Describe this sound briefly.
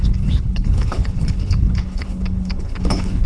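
Pony in harness trotting with a light two-wheeled cart over a grass track: hoofbeats under a steady low rumble from the wheels, with frequent clicks and knocks from the cart and harness.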